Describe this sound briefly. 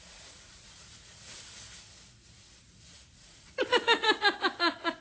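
Plastic grocery bag rustling faintly as it is pulled off a cat.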